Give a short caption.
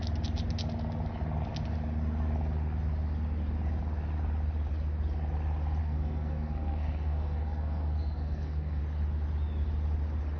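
Squirrel gnawing the hard shell of a black walnut with its teeth.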